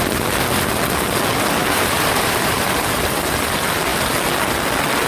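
Torrential rain falling steadily onto flooded ground, a loud, even downpour with no let-up.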